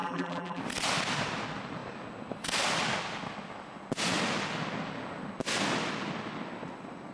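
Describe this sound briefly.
Aerial fireworks shells fired from ground mortar racks: about a dozen sharp booms, each trailing off in a long echo.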